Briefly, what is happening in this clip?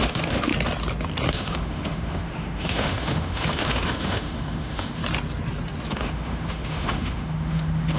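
Plastic potting-mix bag crinkling as soil is poured from it into a plastic plant pot, with irregular rustles and soft patters of falling soil.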